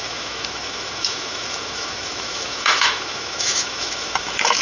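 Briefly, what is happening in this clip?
Handling noises while a foam eye is glued onto a paper piñata with a hot glue gun.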